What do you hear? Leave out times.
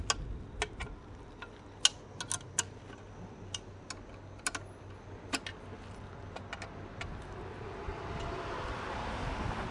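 Hand tools and small fasteners clicking and tapping on metal as a plastic linkage guard is screwed onto an aluminium bash plate.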